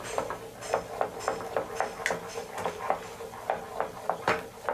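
Wooden spatula stirring matcha white-chocolate cream in a metal saucepan, knocking and scraping against the pan's sides in a quick, even run of light taps, about three a second.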